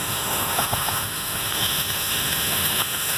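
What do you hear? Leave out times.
Sausage frying in a skillet held over an open wood fire: a steady sizzling hiss, with a few sharp pops from the fire.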